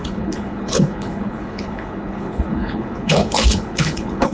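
Utility knife cutting and scraping through packing tape on a tape-wrapped cardboard parcel, heard as scattered sharp clicks and scrapes, busiest around three and a half seconds in.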